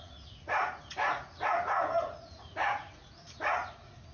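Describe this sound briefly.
Crisp crunching of fried pork rinds and raw cabbage being bitten and chewed, many sharp crunches at irregular intervals.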